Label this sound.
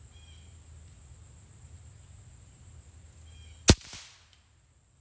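air rifle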